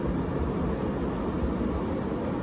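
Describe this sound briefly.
Drive-through automatic car wash heard from inside the car's cabin: a steady low rumble of the wash machinery.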